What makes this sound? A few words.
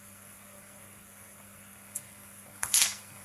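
hand handling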